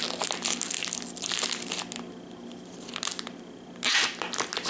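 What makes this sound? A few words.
plastic wrapper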